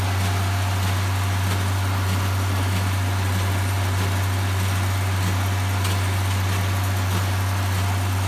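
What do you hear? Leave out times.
International Harvester tractor engine running at a steady speed under way, a constant loud low drone heard from the driver's seat.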